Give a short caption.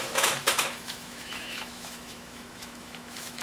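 Handling noise from a 1/6-scale plastic action figure in its cloth costume: scattered light clicks and rustling.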